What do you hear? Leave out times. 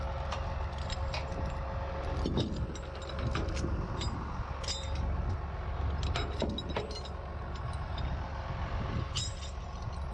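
Steel tie-down chains and ratchet binders clinking and rattling as they are pulled out of a lowboy trailer's chain box, with many sharp, irregular metal clanks. A steady low rumble runs underneath.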